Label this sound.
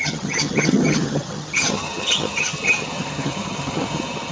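bird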